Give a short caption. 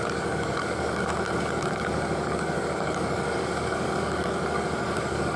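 A boat's engine runs steadily under a constant hiss of wind and rain.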